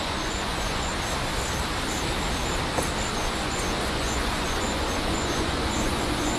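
Insects chirping in an even, repeating high-pitched pulse over a steady outdoor hush, with a faint click about two and a half seconds in.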